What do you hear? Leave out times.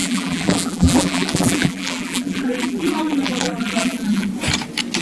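Irregular light clicks and taps of rubber bands and a hook working over the pins of a plastic Rainbow Loom.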